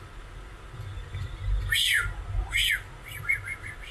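A bird chirping faintly: two short chirps rising and falling in pitch, about a second apart, then a few shorter, softer notes near the end.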